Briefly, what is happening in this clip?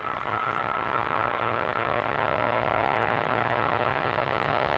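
Turbofan engines of a British Airways Airbus A321-231 climbing out after take-off and passing over, with a high whine in the engine noise.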